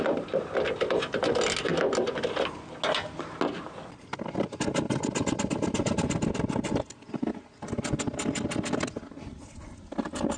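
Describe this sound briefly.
A ratchet wrench with a 10 mm socket clicking in quick, even runs as the bolts holding the headlight assembly are loosened, with metallic knocks and handling clatter in between.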